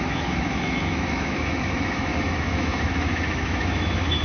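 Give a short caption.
A 130-bar pressure washer running, its high-pressure jet spraying into the air with a steady loud hiss over a low motor hum.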